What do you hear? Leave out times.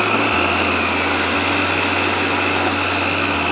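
Vidiem Tusker mixer grinder running its food-processor jar, shredding cabbage.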